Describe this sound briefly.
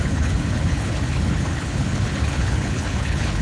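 Thunderstorm: steady rain with a low, continuous rumble of thunder.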